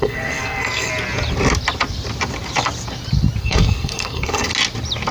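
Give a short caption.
Sharp metallic clicks and taps of a small tool being worked in the keyhole of a brass door lock.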